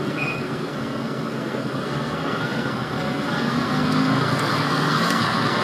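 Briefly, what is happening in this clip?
Diesel railcar's engine heard from inside the cabin, running steadily while the train stands at the station.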